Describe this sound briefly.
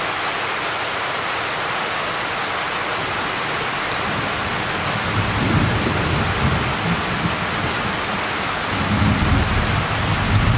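Steady heavy rain hissing down in a tropical thunderstorm.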